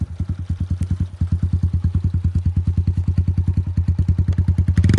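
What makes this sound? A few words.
motorcycle exhaust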